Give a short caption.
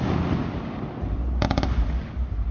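Fireworks display.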